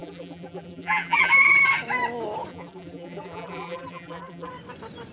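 Chickens: a rooster crows once, loudly, about a second in, its call dropping in pitch at the end. A softer, longer call follows among the flock's clucking.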